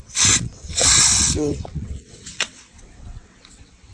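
Aerosol sunscreen spray hissing in two bursts against bare skin: a short puff, then a longer spray of almost a second.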